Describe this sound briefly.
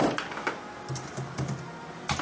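FII 3x3 speedcube, lubricated with shock oil, being turned fast in one hand: rapid runs of plastic clicking and clacking from its layers, in bursts with short pauses.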